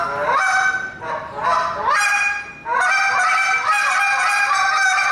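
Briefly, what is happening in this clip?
Hand-blown goose call played in a contest routine.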